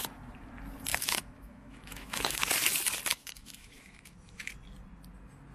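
Crackling, rustling noise right at the microphone in a few irregular bursts, the longest about a second long in the middle, over a faint low hum.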